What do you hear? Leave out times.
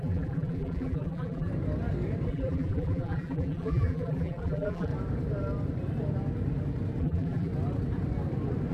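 Meter-gauge passenger train pulling away and picking up speed, heard from a coach window: the YDM4 diesel locomotive's engine working under acceleration ahead, mixed with the steady running rumble of the coaches.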